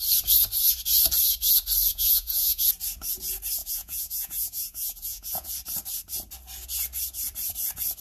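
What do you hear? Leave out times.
Hand wet-sanding of a metal press frame, abrasive paper rubbed back and forth in quick scratchy strokes to smooth the hardened metal filler.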